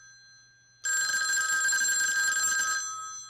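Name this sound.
telephone bell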